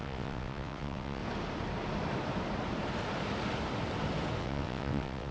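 Ocean waves washing against the boulders of a coastal rock wall, a steady rushing that swells in the middle, with wind buffeting the microphone.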